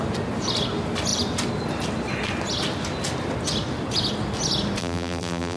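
Small birds chirping in short repeated calls, with faint footsteps and a low steady hum of outdoor background.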